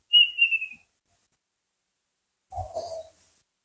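A faint bird call: one thin, slightly falling whistled note about half a second in. A brief faint sound follows shortly before the three-second mark, with near silence between.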